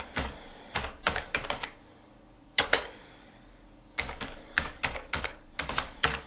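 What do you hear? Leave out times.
Typing on a computer keyboard.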